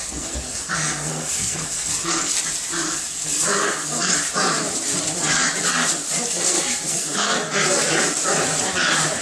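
A litter of puppies playing rough, with a steady jumble of short, overlapping play growls, yips and whines, over the rustle of shredded-paper bedding.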